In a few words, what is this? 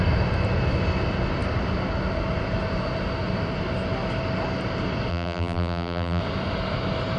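jet engine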